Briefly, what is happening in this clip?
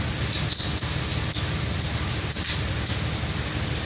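A dog lapping water from a puddle on a stone floor.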